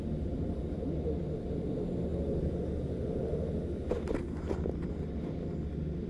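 Chairlift station machinery running with a steady low rumble, and three sharp clacks about four seconds in as the chair passes through.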